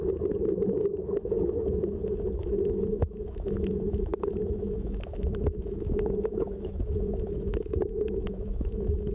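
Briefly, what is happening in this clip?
Muffled underwater sound picked up by a submerged camera: a steady low drone with scattered crackling clicks throughout.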